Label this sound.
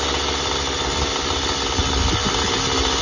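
chainsaw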